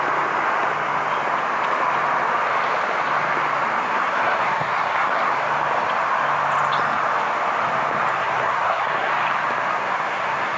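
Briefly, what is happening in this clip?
Steady outdoor background noise, an even hiss.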